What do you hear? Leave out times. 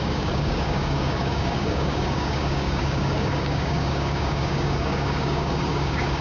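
A steady low mechanical hum with an even hiss, unchanging throughout.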